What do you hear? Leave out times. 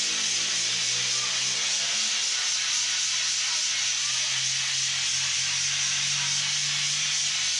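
Compressed-air spray gun hissing steadily as it sprays chrome coating solution onto a glass goblet.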